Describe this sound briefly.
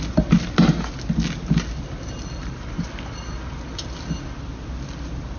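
Oiled hands squeezing and pinching off soft, sticky yeast dough.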